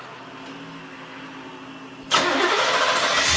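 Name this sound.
car engine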